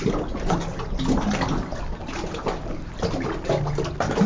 Lithuania, Dusetos, on the pontoon
standing on the pontoon footbridge